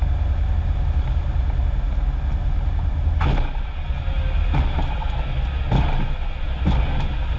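Loud steady rumble of a light single-engine plane's engine and airflow heard inside the cockpit during a landing. In the second half come four sharp thumps about a second apart, as the plane bounces on the runway in a pilot-induced oscillation.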